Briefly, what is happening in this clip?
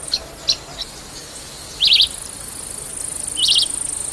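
Narrow-billed woodcreeper singing.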